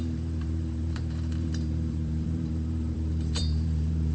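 Light metallic clicks of a Wiseco piston ring being squeezed and set into the bore of a bare aluminium cylinder for an end-gap check. A handful of faint ticks, the sharpest about three and a half seconds in, over a steady low hum.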